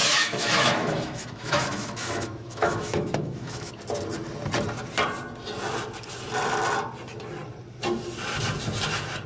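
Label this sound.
scraping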